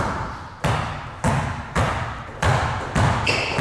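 A basketball dribbled hard on an indoor court floor: about six bounces a little over half a second apart, each echoing in the gym. Near the end a sneaker squeaks on the floor.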